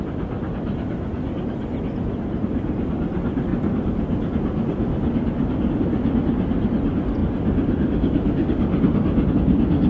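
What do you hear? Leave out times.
Steam locomotive 6201 Princess Elizabeth, an LMS Princess Royal class four-cylinder Pacific, working a passenger train. Its exhaust and the running noise of the train grow steadily louder as it approaches.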